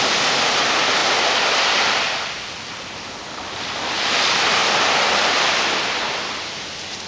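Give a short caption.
Small sea waves breaking and washing up a sandy beach.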